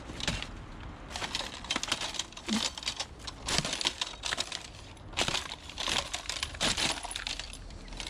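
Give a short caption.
Metal rack frame rattling and clanking as it is gripped, shifted and carried.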